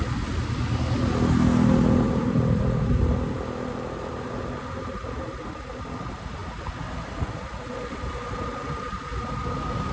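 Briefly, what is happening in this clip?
Yamaha motorcycle riding at about 45 km/h: wind rushing over the microphone, with the engine and road noise beneath.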